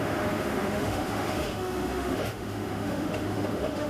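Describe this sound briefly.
Heavy diesel earthmoving machine's engine working under load.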